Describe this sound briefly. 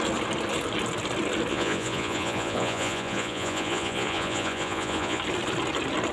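Creamy sauce simmering in a frying pan on the stove, a steady bubbling hiss.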